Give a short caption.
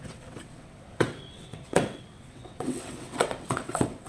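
Cardboard product boxes being handled by hand on a hard countertop: scattered soft knocks, taps and scrapes as the boxes are set down, pressed and turned over.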